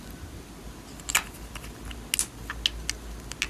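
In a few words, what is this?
cosmetic tube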